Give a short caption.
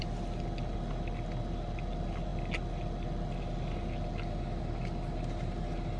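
Steady hum inside a parked car's cabin from the idling engine and air conditioning, with faint scattered clicks of chewing.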